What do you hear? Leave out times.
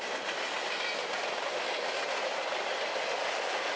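Freight cars of a mixed manifest train (autoracks, covered hoppers, tank cars and boxcars) passing close by at speed: the steady rolling and rattling of steel wheels on rail, with the clickety-clack of wheels over the rail joints.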